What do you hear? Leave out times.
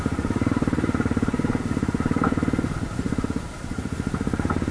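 Honda trail motorcycle's engine running under a rider on a dirt trail, with wind noise and rumble underneath.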